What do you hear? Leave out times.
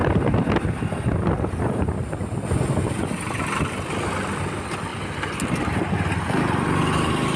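Motorcycle engine running under way, with wind rumbling on the microphone.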